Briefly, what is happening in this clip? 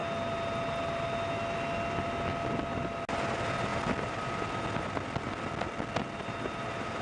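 Military helicopter rotor and turbine noise with wind rush, heard from aboard a helicopter in flight.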